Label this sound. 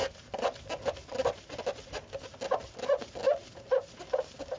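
fuel filter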